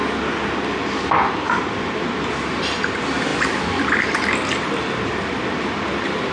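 Ceramic cups knocking on a wooden table a few times, sharpest about a second in, then a drink poured from a ceramic flask into a ceramic cup, a short trickle with small drips for a couple of seconds.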